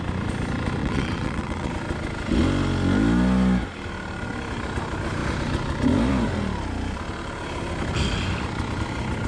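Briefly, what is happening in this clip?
Enduro dirt bike engine being ridden, its revs rising and falling over and over as the throttle is worked.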